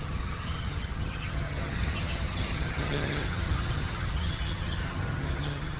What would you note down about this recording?
Under the big banyan tree, wind and Leaves, Bird, Binaural recordings, Sony PCM D100+ Soundman OKM II